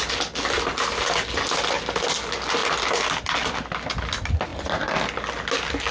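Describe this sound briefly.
Plastic toy packaging being handled and crinkled: a rapid, irregular crackling with sharper clicks mixed in.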